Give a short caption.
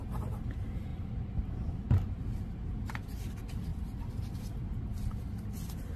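Torn paper scraps being laid onto a glued paper strip and pressed down by hand: faint rustling and rubbing of paper on the desk.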